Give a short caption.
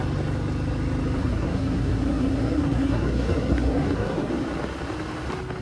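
Motorcycle engine pulling under throttle, its pitch rising slowly.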